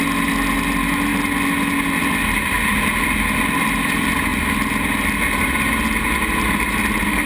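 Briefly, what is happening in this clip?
Dune buggy engine running hard while driving over sand dunes, its pitch rising and falling with the throttle.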